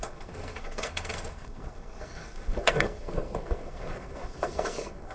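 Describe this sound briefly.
Clicks, knocks and rustling as a motorcycle fuel tank and its surrounding plastic panels are lifted and swung round on the tank's pivot.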